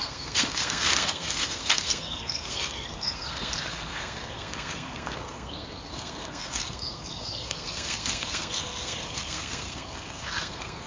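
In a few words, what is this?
animals playing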